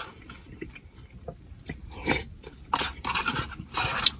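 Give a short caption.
Close-up eating: a person chewing and taking spoonfuls from a paper cup with a plastic spoon, with scattered short, sharp mouth and spoon clicks.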